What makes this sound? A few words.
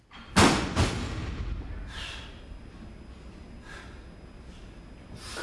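barbell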